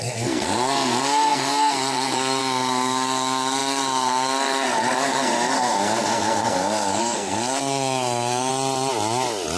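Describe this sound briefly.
Stihl MS 382 two-stroke chainsaw running at high revs while cutting into a felled sengon log. Its pitch dips and recovers several times.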